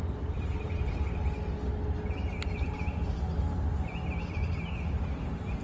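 Outdoor ambience: short high trilling calls repeat in bouts about a second long over a steady low rumble, with two faint clicks, one about halfway through and one near the end.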